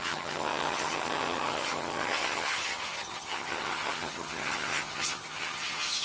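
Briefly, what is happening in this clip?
Handheld hair dryer and a pet grooming blower's hose blowing air on a dog's coat: a steady rushing of air with a few brief surges.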